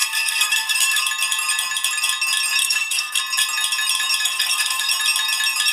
Sound effects > Human sounds and actions
Glass applause Bus 2 (light)
A series of me recording multiple takes in a medium sized bedroom to fake a crowd. Clapping/talking and more original applause types, at different positions in the room. Recorded with a Rode NT5 XY pair (next to the wall) and a Tascam FR-AV2. You will find most of the takes in the pack.
FR-AV2, Tascam, glass, NT5, Rode, XY, applause, wine-glass, processed, solo-crowd, cheer, freesound20, stemware, indoor, mixed, crowd, wineglass